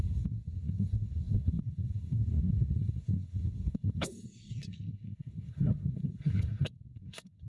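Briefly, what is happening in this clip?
Wind buffeting the microphone: a heavy, uneven low rumble.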